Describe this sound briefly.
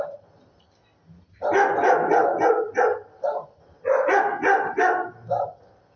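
Dog barking in repeated bouts.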